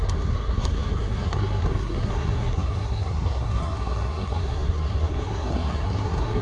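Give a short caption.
Honda ST1300 Pan European motorcycle being ridden, its V4 engine running under a steady heavy low rumble.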